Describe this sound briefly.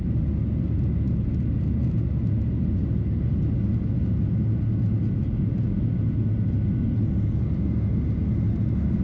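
Cabin noise of a Boeing 737-800 climbing after take-off, heard inside the cabin: its CFM56-7B engines at climb thrust and the airflow past the fuselage make a steady low rumble, with a faint steady whine above it.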